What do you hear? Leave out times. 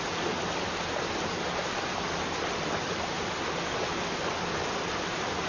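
Steady rushing of running water, an even hiss with no separate splashes or drops.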